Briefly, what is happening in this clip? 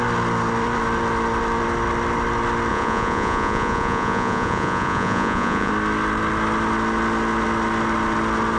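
Ducati Panigale 899's Superquadro L-twin engine running hard at track speed, its pitch rising and falling with the throttle.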